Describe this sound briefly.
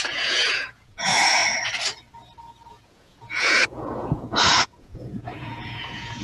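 A person's breathing close to a microphone: several short, noisy breaths or sighs.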